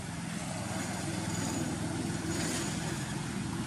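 A motor engine running steadily with a low hum, with a brief hissy rustle about two and a half seconds in.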